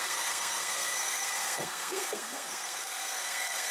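Handheld hair dryer running steadily, blowing on a steel air-rifle barrel to warm it for bluing, its rushing air carrying a thin motor whine. The sound dips briefly about two seconds in.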